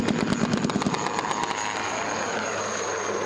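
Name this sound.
pyrotechnics, helicopter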